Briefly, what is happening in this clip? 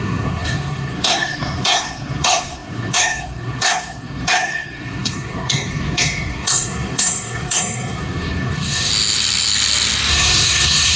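About a dozen ringing hammer blows on steel in two quick runs.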